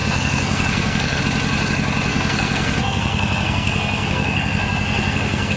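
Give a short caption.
Small stationary engine of a bore-well drilling rig, running steadily at a constant speed.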